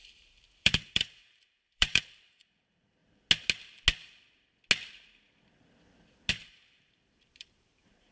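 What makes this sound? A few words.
shotgun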